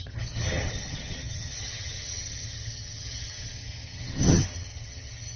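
A steady hiss close to an ASMR microphone, with a brief low rush of air about four seconds in.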